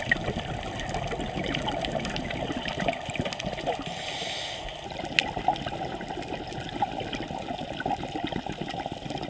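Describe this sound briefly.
Scuba diver breathing through a regulator underwater.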